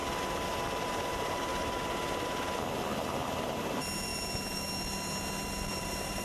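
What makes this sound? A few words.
helicopter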